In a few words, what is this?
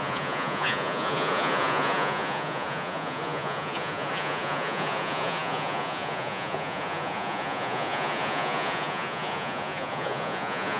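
ocean waves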